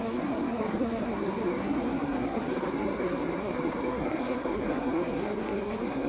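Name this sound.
diesel locomotive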